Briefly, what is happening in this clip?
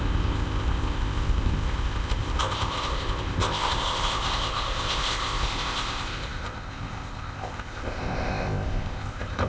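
A vehicle engine running steadily, with a low hum. Indistinct voices and louder activity come in during the later part.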